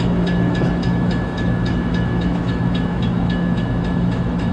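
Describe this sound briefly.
Amtrak Surfliner passenger train standing at a station platform with its engine running in a steady low rumble.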